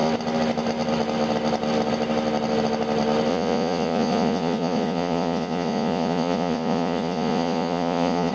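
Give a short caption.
Zenoah G230RC two-stroke race engine on a Go-Ped being started.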